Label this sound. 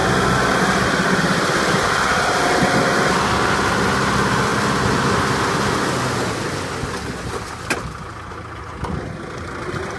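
tractor engine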